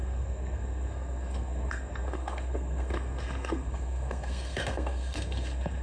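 Small plastic toy kitchen pieces clicking and tapping as they are handled and set down: a loose run of light clicks starting about one and a half seconds in, the loudest about four and a half seconds in.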